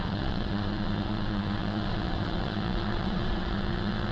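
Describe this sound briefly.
2008 Polaris Dragon Turbo snowmobile's four-stroke turbocharged engine running at a steady trail cruise, its pitch drifting gently up and down with the throttle, over a constant rushing noise.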